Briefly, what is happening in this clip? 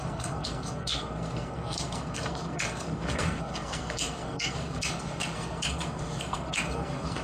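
Close-up eating sounds of crispy old-style fried chicken.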